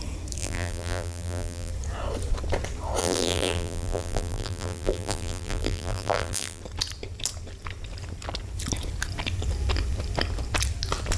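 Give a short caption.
Close-miked eating of Indian flatbread (paratha and kachori) with potato curry.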